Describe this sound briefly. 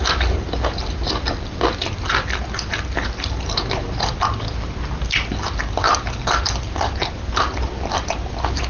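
Close-up mouth sounds of a person eating: irregular crisp crunches, clicks and wet chewing, including bites of raw lettuce leaf.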